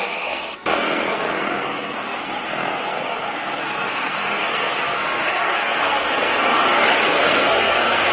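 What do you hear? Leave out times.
Jet airliner engines running at high power: a steady, broad rushing noise that swells and fades.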